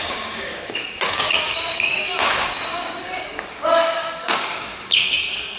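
Badminton rackets striking shuttlecocks: three sharp cracks about a second or more apart, the loudest near the end, echoing in a large hall. Short high squeaks of court shoes on the wooden floor come between the hits.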